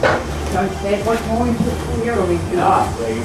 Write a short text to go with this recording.
Alt Carnap, Karnaper Str. 112, 45329 Essen